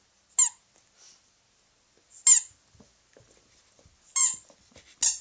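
Red rubber bone-shaped squeaky toy being bitten by a puppy, giving five short squeaks, the last two close together near the end, with faint scuffling between them.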